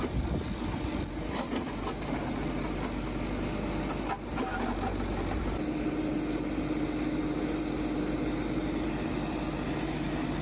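Hidromek 102S backhoe loader's diesel engine idling steadily at close range. About five and a half seconds in, its note shifts and a steady hum joins it.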